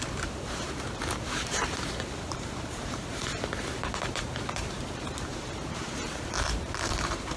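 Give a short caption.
Seam ripper cutting through the stitching of a coat's zipper seam.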